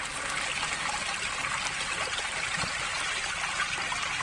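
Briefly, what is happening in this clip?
Shallow stream trickling steadily over rocks and stones, a constant babble of running water.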